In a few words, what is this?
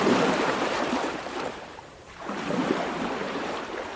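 ocean waves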